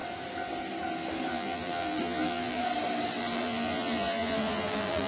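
Kintetsu electric commuter train running in toward the platform and slowing. A hiss of wheels on rail grows steadily louder, with a motor whine that slowly falls in pitch as it brakes near the end.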